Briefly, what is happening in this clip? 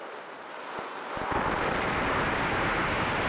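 Wind rushing over the microphone of a camera riding on an RC glider in flight, a loud steady hiss with gusty low rumble.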